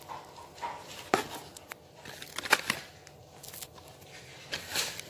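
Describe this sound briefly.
Kitchen handling sounds: scattered sharp clicks and knocks of containers and utensils being picked up and set down, with short rustling swishes close to the microphone.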